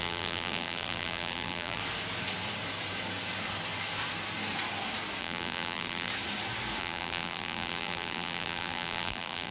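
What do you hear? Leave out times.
Potatoes, red peppers, carrots and onions sizzling steadily in olive oil in a large stainless steel pot over high heat, with the vegetables' own water cooking out.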